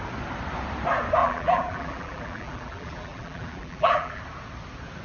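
Dog barking: three quick barks about a second in, then a single louder bark about four seconds in.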